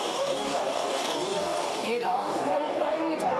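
Many people talking at once in a hall: a steady murmur of overlapping voices.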